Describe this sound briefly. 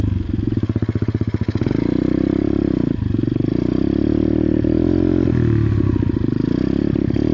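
Pit bike engine running with revs rising and falling as it is ridden.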